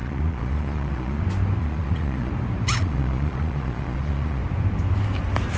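A newborn wolf pup gives one brief high squeak that falls in pitch about halfway through, while it nurses. Steady low background noise runs underneath.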